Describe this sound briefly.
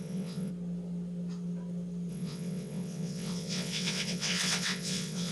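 Small scattered clicks and light rustles of plastic rhinestone gems being picked off an adhesive sheet and pressed onto a painted rock, with a few sharper ticks, over a steady low hum.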